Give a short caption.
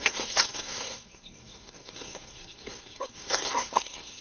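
Chickens foraging in dry leaves: a rooster pecking and scratching, with the dry leaves rustling and crackling in three spells and short clucks now and then.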